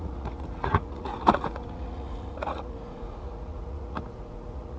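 Metal hand tools clinking and knocking as they are rummaged through in a search for a small 8 mm wrench: a handful of separate clinks, the loudest about one and a half seconds in, over a steady hum.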